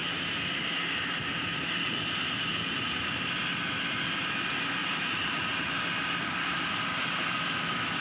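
Kaset Pattana 'Ngern Mee' rice combine harvester running steadily under load as it cuts and threshes lodged rice, a continuous even engine and machinery drone.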